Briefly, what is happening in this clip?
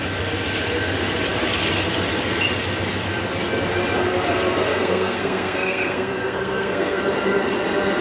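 Amtrak Superliner passenger cars rolling past on departure: a steady rumble of steel wheels on the rails with a held wheel squeal and a few faint clicks.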